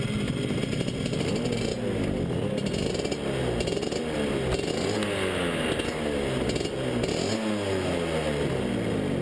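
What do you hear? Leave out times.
Rotax DD2 125cc two-stroke kart engine running close behind the driver.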